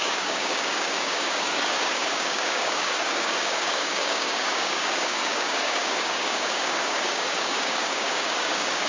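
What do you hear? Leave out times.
A small rocky river running over a short cascade of shallow rapids, a steady, unbroken rush of water.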